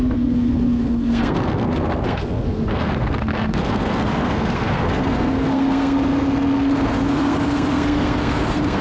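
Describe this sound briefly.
Motorcycle engine running at a steady cruising speed on the road, its note holding one pitch and slowly drifting upward, with wind rushing over the microphone.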